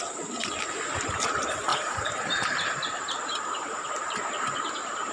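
Insects droning steadily in two high, even tones, with short bird chirps in the middle and a few sharp clicks early on.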